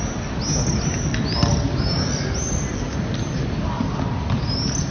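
Common swifts (Apus apus) flying in a flock overhead, giving many short, high-pitched screaming calls that fall in pitch, one after another. There is a lull about three seconds in, and more calls come near the end. A low rumble of background noise lies underneath.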